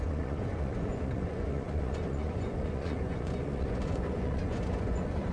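Praga M53/59 self-propelled anti-aircraft truck driving over a gravel track: steady heavy engine and drivetrain rumble with tyre noise, and scattered clicks and rattles from the vehicle's body.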